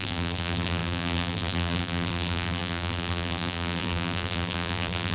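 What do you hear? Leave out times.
Steady rain falling, a constant hiss with many small drop patters.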